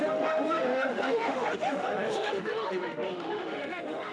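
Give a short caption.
Many people talking at once, an overlapping chatter of a group standing close together.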